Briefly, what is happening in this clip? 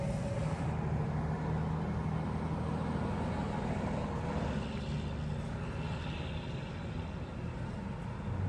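Heavy diesel semi-truck engines running steadily amid continuous road traffic noise, as trucks hauling oversize loads roll past.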